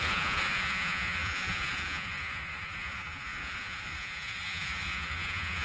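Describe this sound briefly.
Wind rushing and buffeting over an action camera's microphone during a fast speedriding descent.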